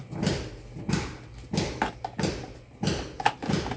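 Rear motor cover of an Arno electric fan being worked onto the motor housing: a run of short scraping and rubbing strokes, roughly one every half second or so.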